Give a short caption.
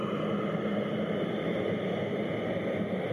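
Boeing 777's twin turbofan engines at taxi power: a steady jet rumble with a thin high whine over it.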